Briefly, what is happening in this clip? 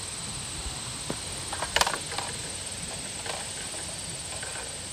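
Wooden stir stick swirling water in a plastic bucket.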